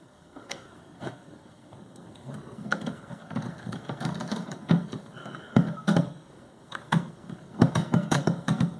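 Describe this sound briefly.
Precision screwdriver working small screws out of a Zotac mini PC's metal chassis.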